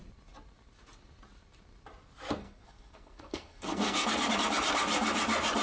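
Buck Bros backsaw cutting a hardwood strip in a miter box: loud, quick back-and-forth saw strokes that start abruptly about three and a half seconds in. Before that there are only a few faint taps and one short scrape.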